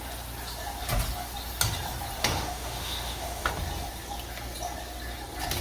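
Oil sizzling as banana and glutinous-rice dough rings deep-fry, with several sharp clicks of metal tongs against the cookware as the rings are turned and lifted out.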